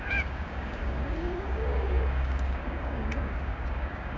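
A low, wavering animal call lasting about a second, followed by a fainter one, over a steady low rumble, with a brief high chirp near the start.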